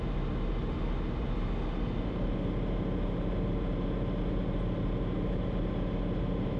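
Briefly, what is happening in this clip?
John Deere 4020 tractor engine running steadily while driving, heard from inside the cab.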